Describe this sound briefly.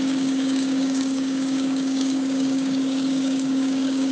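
Blackstone 17-inch griddle and air fryer combo's air-fryer fan running at full speed, a loud steady hum, over ground beef and peppers sizzling on the hot griddle.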